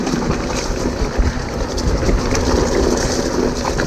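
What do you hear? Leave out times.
Hardtail mountain bike riding fast down a dirt trail, heard from a handlebar-mounted camera: wind buffeting the microphone, tyres rolling on packed dirt, and the bike rattling over bumps with a few sharp knocks.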